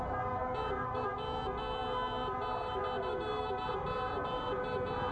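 Many car horns honking at once in a street celebration. Several horns are held steady and overlap, while others sound in short repeated toots.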